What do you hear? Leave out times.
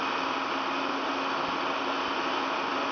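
Engine running steadily, a constant mechanical drone with an unbroken low hum.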